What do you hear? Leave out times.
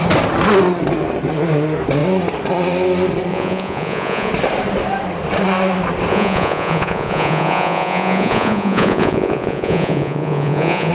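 Rally car engines on a tarmac special stage: a car brakes into a hairpin and accelerates hard away, its revs climbing and dropping through repeated gear changes, with sharp cracks from the engine among the shifts.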